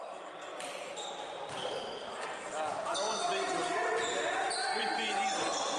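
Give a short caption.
A basketball bouncing on a gym floor during play, with players' indistinct shouting and chatter throughout. Everything echoes in a large hall.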